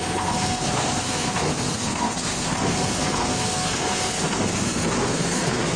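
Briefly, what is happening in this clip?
Automatic cartoning machine running at production speed: a steady, dense mechanical clatter of rapid clicks over a constant hiss, with faint steady tones that come and go.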